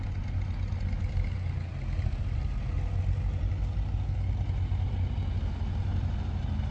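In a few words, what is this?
diesel engine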